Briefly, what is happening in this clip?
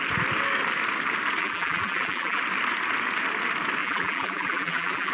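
A church congregation applauding steadily in a standing ovation.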